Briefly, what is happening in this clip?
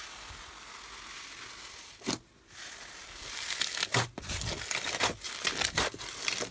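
Hands kneading, pressing and poking several slimes in turn, making dense runs of sticky clicks, pops and crackles.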